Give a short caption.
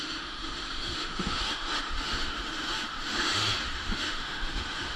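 Kawasaki KDX200's two-stroke single-cylinder engine running under a rider on trail, its pitch rising and falling as the throttle is worked, with wind rumbling on the microphone.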